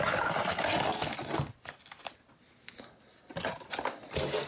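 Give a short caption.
Crinkling and tearing as a trading-card box is torn open and its foil card packs are handled.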